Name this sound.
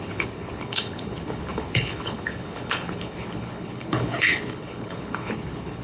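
chewing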